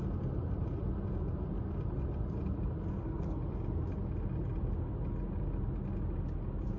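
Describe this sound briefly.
Steady road noise of a car heard from inside while driving: a continuous low rumble of engine and tyres.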